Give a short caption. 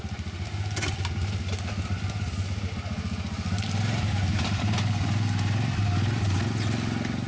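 ATV (four-wheeler) engine running at low speed under load, crawling over a rough, steep trail with a heavy load of moose meat.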